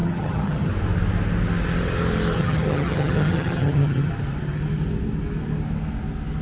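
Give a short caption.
A motor vehicle passes close by.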